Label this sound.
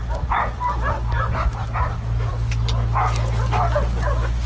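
dog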